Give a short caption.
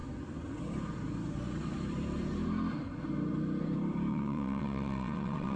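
Dirt bike engine running steadily near idle.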